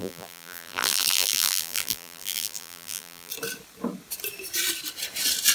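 Paper slips rustling and crinkling as a hand stirs them in a jar: a loud crackly burst about half a second in, then softer scattered rustles.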